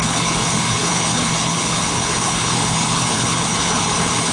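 KitchenAid Artisan stand mixer running steadily at speed, its wire whisk beating a thin batter of eggs, sugar, yogurt and oil into a pale foam in a glass bowl. A constant motor hum and whir with no change in speed.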